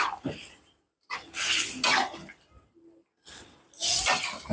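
Metal spatula and ladle stirring vegetables through boiling broth in a steel wok: a few separate scraping, splashing strokes with short pauses between them.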